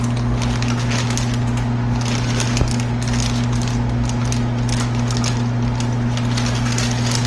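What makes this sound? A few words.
plastic bag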